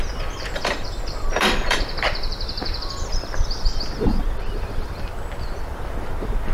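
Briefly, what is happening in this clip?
Birds chirping and singing.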